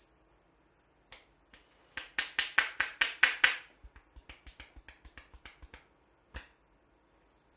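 Hair cracking: the barber's fingers pull and snap small tufts of hair on the scalp during a head massage. About eight loud snaps come rapidly in quick succession, about five a second, then a dozen softer ones, and a last single snap near the end.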